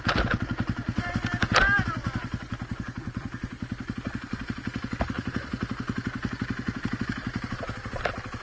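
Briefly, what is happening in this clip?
Enduro dirt bike engine running steadily at low revs on a steep rocky descent.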